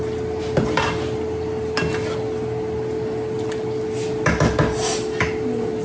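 Wooden spoon knocking and scraping against a nonstick skillet as food is stirred, with a quick cluster of louder knocks about four seconds in. A steady hum runs underneath.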